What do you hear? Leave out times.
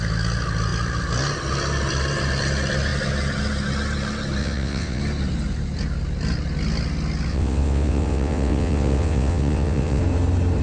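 Sherp all-terrain vehicle's diesel engine running steadily under load while driving.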